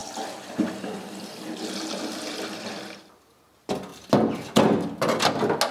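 Fuel glugging and splashing as it is poured from a plastic jerry can through a funnel into the tractor's fuel tank for about three seconds. It is followed by a run of sharp clunks and rattles of sheet metal as the raised bonnet is worked down.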